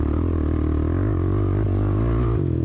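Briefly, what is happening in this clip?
Red Honda ATV engine running under way on a dirt trail, its pitch rising and falling as the throttle is worked, with clatter and knocks from the machine over bumps.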